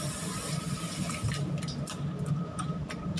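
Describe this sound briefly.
Bare hands squishing and rubbing marinated beef short ribs in a stainless-steel bowl: wet squelching, over a steady low hum.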